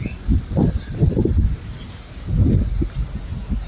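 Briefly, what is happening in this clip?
Irregular low rumbles and bumps from a handheld camera's microphone carried by someone walking.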